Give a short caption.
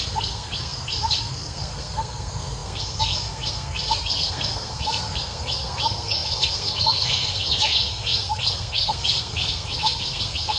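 Outdoor ambience.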